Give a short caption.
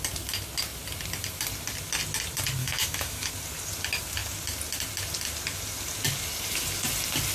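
Minced garlic frying in hot oil in a stainless steel pan: a sizzle full of small sharp pops and crackles.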